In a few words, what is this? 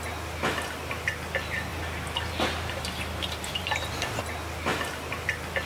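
dripping water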